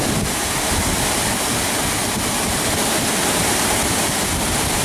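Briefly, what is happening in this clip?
Waterfall plunging into a pool: a steady, loud rush of falling water, with wind buffeting the microphone.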